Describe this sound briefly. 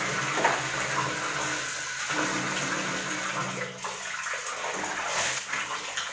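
Water running steadily from a tap, with splashing as water is brought up to the face and rubbed in by hand.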